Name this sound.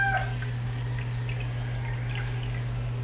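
rooster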